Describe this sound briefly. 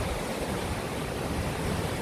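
Waterfall plunging down a rock face into a shallow pool, a steady, even rush of falling water.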